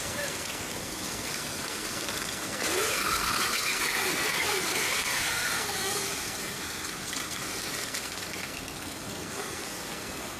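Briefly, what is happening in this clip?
Electric shopping-cart go-kart passing close on wet pavement.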